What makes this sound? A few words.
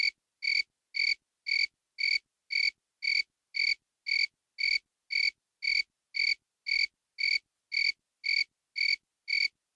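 beep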